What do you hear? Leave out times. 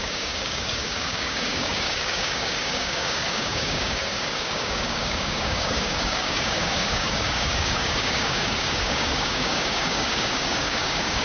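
Shallow stream of water rushing steadily down the rocky floor of a narrow slot canyon, spilling over rocks.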